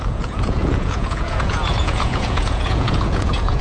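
Horses' hooves clip-clopping on a paved road as a horse-drawn cart goes by: a quick, uneven run of clops over a steady low rumble.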